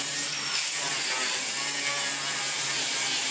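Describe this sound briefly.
Electric angle grinder with an abrasive disc grinding and sanding the steel floor of a pickup truck bed: a continuous grinding that dips briefly a few times as the disc shifts on the metal.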